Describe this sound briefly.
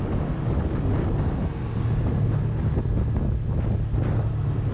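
Motorcycle engine running steadily at riding speed, with wind rushing over the microphone.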